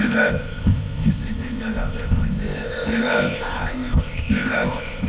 Tusimpe All Souls, Binga, Zimbabwe - soldiers passing… again...
…soldiers passing by Tusimpe Mission in early morning…
6 November